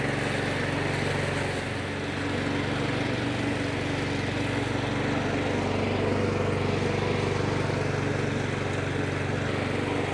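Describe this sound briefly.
Honda Izy petrol lawnmower's single-cylinder four-stroke engine running steadily at a constant speed while the mower is pushed across the lawn cutting grass.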